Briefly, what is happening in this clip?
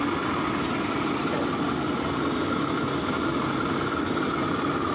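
Commercial kitchen machinery running with a steady, loud, even drone that does not change.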